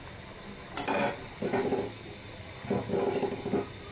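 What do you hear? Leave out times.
A metal slotted skimmer repeatedly scraping and clinking against the side of a wok while turning and lifting fritters, with hot oil sizzling underneath.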